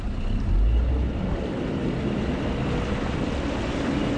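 Honda 150 four-stroke outboard running as the fishing boat gets under way, with water rushing along the hull and wind buffeting the microphone. There is a low thump about a second in.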